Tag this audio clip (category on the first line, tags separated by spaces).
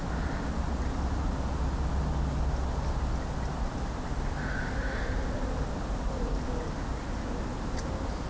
Soundscapes > Nature
data-to-sound Dendrophone phenological-recording weather-data modified-soundscape natural-soundscape sound-installation